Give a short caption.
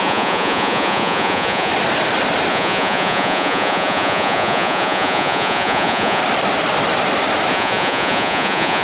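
Creek water flowing over a riffle, a steady, even rush that does not change.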